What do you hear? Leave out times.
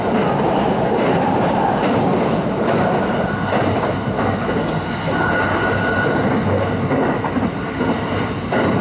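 Cabin running noise of a limited express electric train at speed: a steady rumble of wheels on rail with a low hum and scattered clicks from the track.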